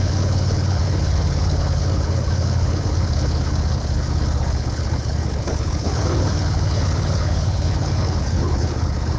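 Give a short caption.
1930 BSA 770 cc V-twin motorcycle engine running on the road.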